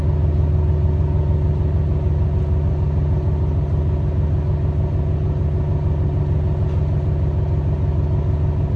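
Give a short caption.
Tosa Kuroshio Railway 9640-series diesel railcar's engine idling while the car stands still, a steady low rumble with a faint even hum above it, heard from inside the passenger cabin.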